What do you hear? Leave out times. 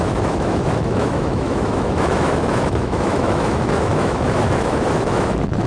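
Steady, loud wind and road noise of a vehicle travelling at highway speed, with wind buffeting the microphone.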